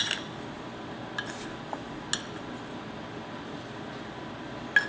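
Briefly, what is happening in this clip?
A metal spoon clinking against a ceramic bowl a few times while scooping out a sugar filling.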